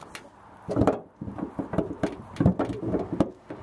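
Knocks and clicks of a 2010 Toyota Sienna's hood and its catch being handled as the hood is brought down: a rapid series of sharp knocks starting about a second in, the loudest first.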